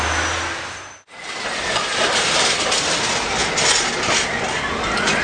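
Low running rumble inside an old Melbourne W-class tram, cut off sharply about a second in. Then a W-class tram running along street track, wheels clicking on the rails, with a wheel squeal that rises in pitch near the end and holds.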